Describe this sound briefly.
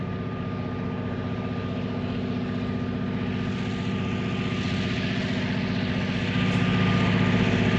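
Union Pacific rotary snowplow train plowing deep snow: the heavy diesel locomotives run hard with a steady low drone, under the rush of snow being thrown.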